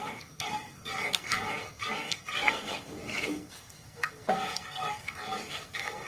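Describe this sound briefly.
Wooden spoon stirring and scraping milk and sugar around a black wok in a quick, uneven rhythm of strokes.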